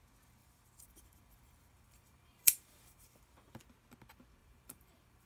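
Light scattered clicks and taps from small scissors and a cardboard box being handled as the box is opened, with one sharp click about two and a half seconds in.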